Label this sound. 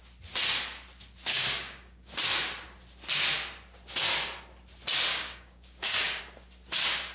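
palm fronds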